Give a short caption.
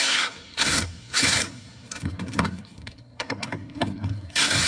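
Cordless drill driving the bolts of a battery hold-down bracket: three runs of motor whine, each rising and falling in pitch, the last one shorter, with small knocks and clicks of the bit and bracket in between.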